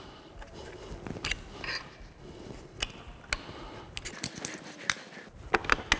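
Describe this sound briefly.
Scattered metallic clicks and clinks of hand tools and small steel fittings being worked off the axle of an e-scooter's rear hub motor, including nuts and washers and a screwdriver at the hub.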